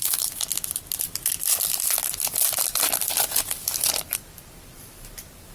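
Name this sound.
pack wrapper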